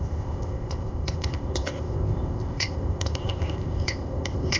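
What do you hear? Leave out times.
Metal spoon clinking and scraping against glass bowls while thick tomato paste is scooped and spooned: a string of sharp light clicks.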